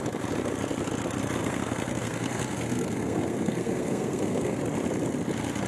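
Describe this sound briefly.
Old motorcycle engine running steadily as the bike is ridden.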